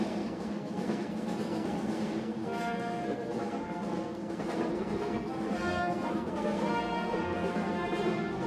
Prague Castle, Changing of the guard
standing by the gate during the ceremony.